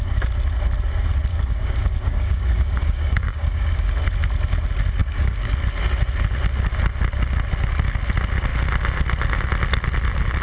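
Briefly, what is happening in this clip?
Light amphibious aircraft's engine and propeller running steadily in flight, heard from a camera mounted outside on the airframe, with heavy wind rumble over the microphone.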